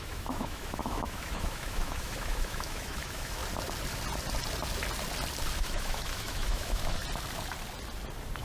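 Small creek water pouring and trickling over a low concrete spillway in a steady splashing rush, with a couple of low bumps about five and a half and six and a half seconds in.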